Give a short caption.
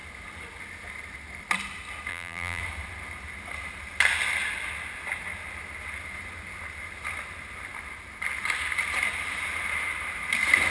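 Ice hockey game on a rink: a steady hiss of skates on the ice, several sharp clacks of sticks and puck, and players' voices.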